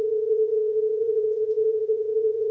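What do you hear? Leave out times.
Television test-pattern tone, the kind broadcast with the Indian Head test card.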